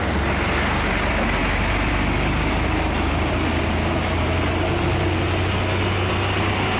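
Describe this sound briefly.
Hino 500 truck's diesel engine running as the truck drives slowly past, a loud steady low rumble with road noise.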